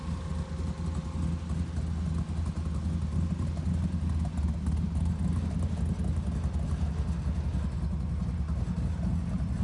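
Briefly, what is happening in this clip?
Ford small-block V8 in an old pickup idling steadily, a deep even exhaust note.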